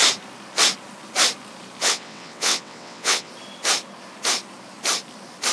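Kapalbhati breathing: forceful, short exhalations puffed out through the nose, about ten evenly spaced strokes a little under two a second, at the practice's slow basic pace.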